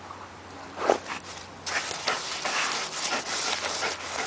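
A dog digging in loose sand with its front paws, rapid scratching and scraping of sand as it excavates a crab burrow, starting about two seconds in. A short loud sound comes about a second in.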